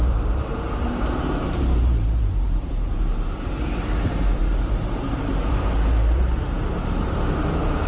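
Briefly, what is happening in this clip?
Truck engine and road noise heard from inside the cab while driving.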